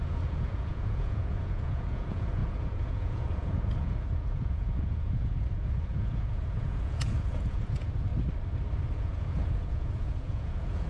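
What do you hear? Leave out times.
Steady rumble of wind on the microphone and bicycle tyres rolling while riding.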